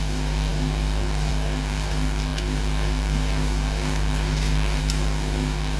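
Steady electrical mains hum with many evenly spaced overtones, low in level and unchanging.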